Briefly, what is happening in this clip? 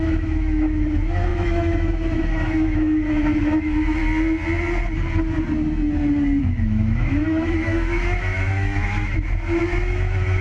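Kawasaki ZX6R's inline-four engine running at steady high revs under way, the note dipping briefly and climbing back a few times, over a steady low rush of wind on the microphone.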